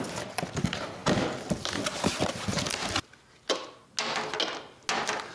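A cardboard box being cut open with scissors and its flaps and packing pulled apart: a dense run of scraping, crackling and clicks. After a sudden drop to quiet about halfway through come a few sharp knocks.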